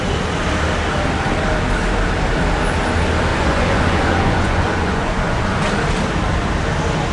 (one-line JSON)
{"title": "Cra., Medellín, Belén, Medellín, Antioquia, Colombia - La 30 A", "date": "2022-09-01 18:02:00", "description": "Principalmente se escucha el ruido de automóviles, motos y buces. Se escucha el sonido de motores y del viento, pitos de diferentes vehículos. Se alcanza a oír como algunas personas hablan. Se alcanza a escuchar música. Silbido.", "latitude": "6.23", "longitude": "-75.61", "altitude": "1551", "timezone": "America/Bogota"}